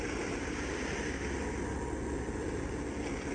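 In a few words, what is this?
boat engine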